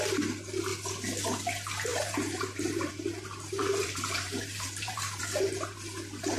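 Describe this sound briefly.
Kitchen tap running into a stainless steel sink, the water splashing over hands rinsing shrimp under the stream.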